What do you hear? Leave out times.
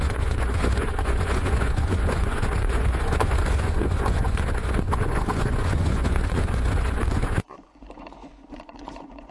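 Mountain bike riding down a rough dirt trail, heard from a camera on the handlebar: steady wind rumble on the microphone with constant rattling and clattering of the bike over the ground.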